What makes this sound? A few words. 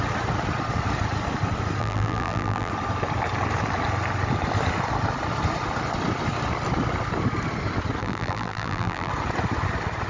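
vehicle engine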